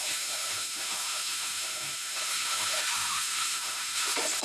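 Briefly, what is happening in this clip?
Wooden spatula scraping and knocking against a ceramic-coated wok as beef tendon and tofu in soy-sauce broth are stirred, in short separate strokes.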